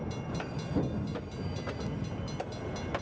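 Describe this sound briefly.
A string of empty TTX flatcars rolling past close by, their steel wheels clacking and rattling over the rail joints.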